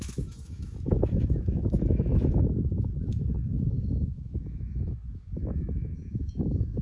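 Wind buffeting the microphone, a gusty low rumble that grows loud about a second in and stays loud.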